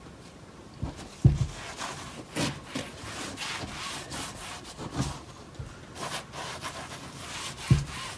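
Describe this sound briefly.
Handling noise of a painted stretched canvas being tilted, set down and shifted on a pad-covered table. Irregular rubbing and scraping from the frame and gloved hands, with several sharp knocks.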